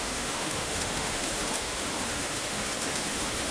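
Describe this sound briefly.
Steady rain falling: an even hiss of rain with many small, sharp drop ticks scattered through it and a few louder ones now and then.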